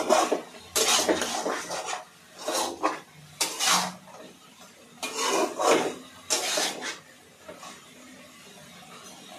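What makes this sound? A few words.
spatula and pan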